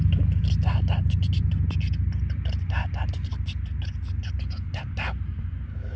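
A deep, steady drone that slowly fades out, with whispering and small clicking mouth sounds scattered over it.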